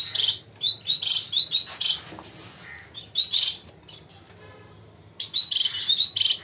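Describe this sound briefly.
Small caged finches calling.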